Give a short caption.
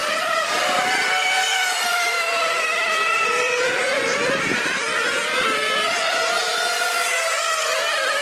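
High-pitched nitro glow engines of 1/8-scale on-road RC racing cars, their pitch rising and falling again and again as they accelerate out of corners and lift off into them.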